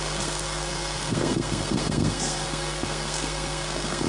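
Steady electrical mains hum on a room microphone and PA feed, with a few faint, brief sounds about a third of the way through.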